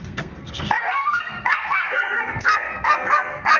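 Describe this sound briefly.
German Shepherd barking repeatedly in quick runs.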